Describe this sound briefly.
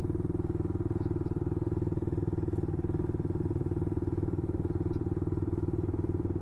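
Motorcycle engine and exhaust running steadily at an even, unchanging engine speed, with no revving.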